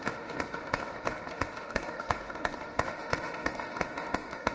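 Small audience applauding, many separate hand claps heard distinctly in a steady patter.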